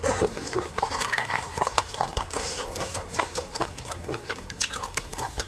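Close-miked chewing and sucking of river-snail meat picked from the shell with a toothpick, with many short wet clicks and smacks.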